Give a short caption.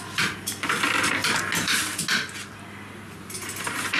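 Spatula scraping across metal baking trays and trays clanking on the worktop as baked pastry slices are moved onto a wire cooling rack: an irregular run of short scrapes and clanks.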